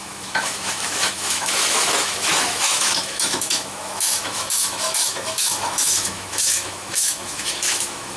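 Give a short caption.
Hand tools clinking and scraping on a car's rear brake caliper as the caliper and its guide pin bolts are refitted: irregular metallic clicks and knocks.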